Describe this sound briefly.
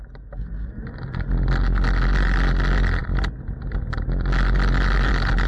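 IO Hawk Legend electric scooter riding along an asphalt path: tyre rumble and wind buffeting the low-mounted microphone in a loud, steady rush with a low hum.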